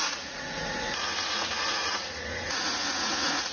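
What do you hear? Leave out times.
MIG welder laying short welds on steel cross braces.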